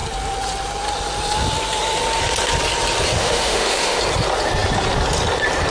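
LGB garden-scale model train passing close: the locomotive's electric motor whines with a slowly rising tone, and the wheels of the coaches and van click over the track as they roll by, growing louder through the pass.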